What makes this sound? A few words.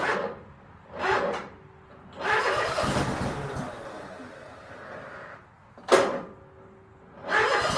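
engine starter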